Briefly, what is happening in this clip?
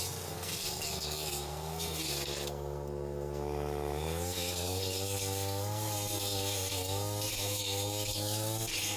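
Backpack brush cutter engine running slowly and quietly.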